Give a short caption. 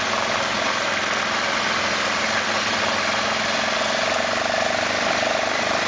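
Motorcycle engine running steadily under way on a rough gravel road, mixed with a dense hiss of wind and road noise on the microphone.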